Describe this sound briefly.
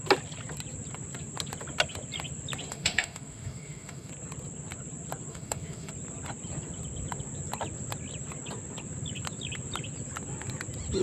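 Steady high-pitched insect chorus over a low outdoor rumble, with scattered sharp clicks and knocks.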